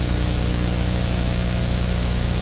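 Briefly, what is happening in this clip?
Steady hiss with a low electrical hum: the recording's own background noise, with no speech or other sound.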